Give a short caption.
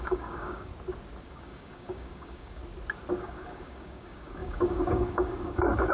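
Water rushing and splashing past the hulls of a small sailing catamaran under way. The sound is muffled, with nothing high-pitched.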